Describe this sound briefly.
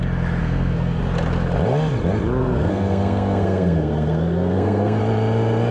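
Sport motorcycle engine idling steadily at a stop.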